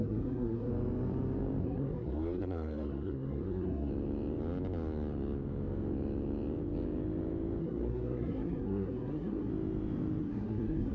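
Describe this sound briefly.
Single-cylinder engine of a KTM Duke 390 heard from the rider's seat while riding, its pitch rising and falling with throttle and gear changes. Wind rushes steadily over the microphone.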